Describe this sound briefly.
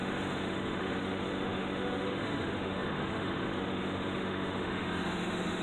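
Heavy equipment's diesel engine running steadily.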